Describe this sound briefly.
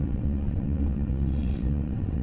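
Airliner cabin noise during descent: a steady drone of jet engines and airflow with a constant low hum, heard from inside the cabin.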